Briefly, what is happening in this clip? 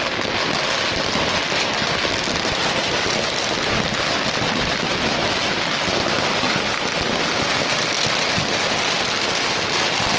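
Firecrackers and fireworks going off by the thousands across a city: countless sharp pops and crackles merging into one dense, unbroken din.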